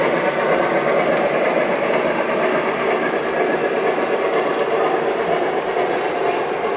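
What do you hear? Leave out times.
Model railroad freight cars rolling steadily along the track, a continuous rolling noise with a few faint clicks from the wheels.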